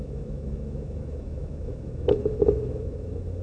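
Road traffic passing through an intersection: a steady low rumble of vehicle engines. About two seconds in come two short, sharp knocks.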